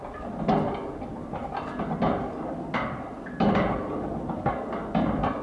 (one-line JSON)
{"title": "Wakefield Rd, Huddersfield, UK - KEYS CUT metal sign spinning", "date": "2017-11-14 00:13:00", "description": "Walking home late at night there was just enough breeze to catch the rotatable metal KEYS CUT sign to set it spinning in motion. Using my small TASCAM DR100 and a home made wind sock and putting the microphone very close to the base and side of the sign made this recording.", "latitude": "53.64", "longitude": "-1.77", "altitude": "70", "timezone": "Europe/London"}